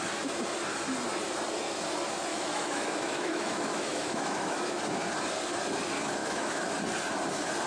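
Vacuum cleaner running steadily, its brush nozzle drawn along a cat's fur.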